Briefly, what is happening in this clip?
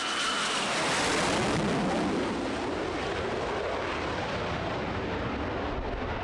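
Lockheed Martin F-22 Raptor's twin F119 turbofans on landing approach: a high, slightly wavering whine over a jet rumble that builds as the fighter nears.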